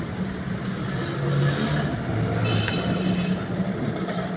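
Motor vehicle engines running, a low hum that shifts in pitch, with a brief high-pitched tone like a horn or beeper about two and a half seconds in.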